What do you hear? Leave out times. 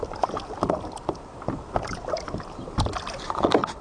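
Water splashing and sloshing as a hooked catfish thrashes at the side of a plastic kayak. Irregular knocks and clicks run through it.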